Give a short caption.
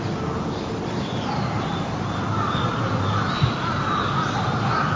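A crow cawing in two runs of calls.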